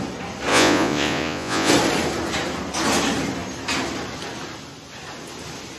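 About four dull thumps roughly a second apart, each dying away slowly, growing fainter toward the end.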